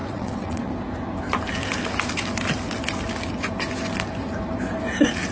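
A dog licking and chewing sticky natto beans from a plastic tub while chopsticks stir the natto, heard as faint wet squishes and scattered small clicks, with one sharper click near the end.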